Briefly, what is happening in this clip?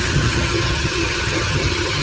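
A steady mechanical whirr: a hum with a hiss over it, with irregular low bumps and rustles from hands handling things close to the microphone.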